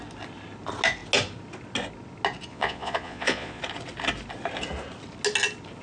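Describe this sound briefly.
Irregular sharp metal clicks and clinks as a small spring-loaded steel stage clip is fitted and fastened into the metal base plate of a microscope stand.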